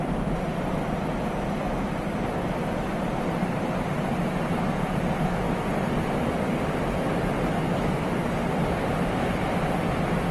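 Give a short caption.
Nagoya Municipal Subway 5050 series train running between stations in a tunnel, heard inside the car: a steady roar of wheels on rail and running gear, holding level throughout.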